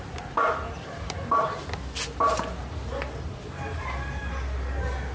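Chickens calling: four short, sharp clucks about a second apart, then a fainter, longer drawn-out call in the second half.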